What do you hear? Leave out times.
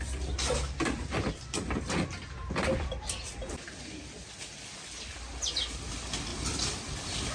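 Electric yogurt churn's motor running with a steady hum.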